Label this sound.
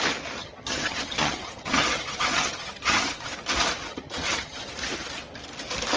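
aluminum foil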